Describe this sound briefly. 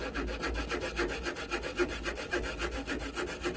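Victorinox pocket-knife saw blade cutting through a wooden branch held in a bench vise.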